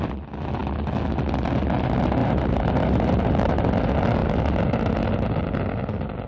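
Rocket engine firing: a sudden loud burst of thrust, a brief dip, then a steady engine noise that fades away near the end.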